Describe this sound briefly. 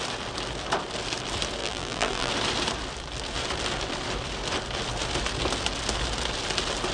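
Rain pelting a moving car's windshield and roof, heard from inside the cabin: a steady hiss with many small drop impacts over a low road rumble.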